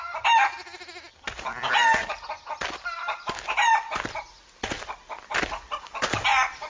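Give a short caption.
Chickens clucking and calling in a farmyard soundscape, opening with a short falling call.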